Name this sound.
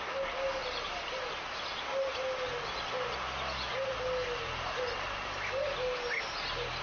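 birds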